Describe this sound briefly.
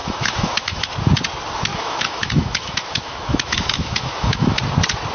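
Green Parade candle, a multi-shot firework candle, firing green stars in quick succession: a dense run of sharp pops and cracks.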